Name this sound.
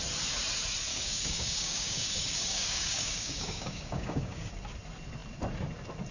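steam locomotive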